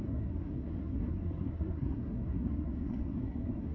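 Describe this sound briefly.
A car driving, with steady road and engine rumble and a low steady hum.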